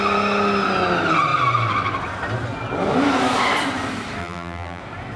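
Modified Toyota 86 doing a burnout: the engine is held at high, steady revs with tyres spinning, then the revs drop about one and a half seconds in. A second burst of rising engine noise and tyre screech follows around two and a half to three and a half seconds in, then it settles to a lower, steadier running sound.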